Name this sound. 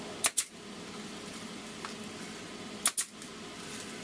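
air stapler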